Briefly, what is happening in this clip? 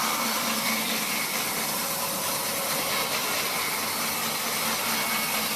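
Large sawmill band saw running and cutting lengthwise through a thick wooden slab as it is pushed along the table: a steady, dense noise with a faint whine.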